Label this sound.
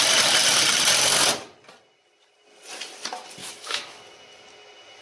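power driver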